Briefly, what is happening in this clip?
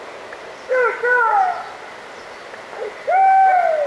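Hunting dogs baying in the brush during a drive.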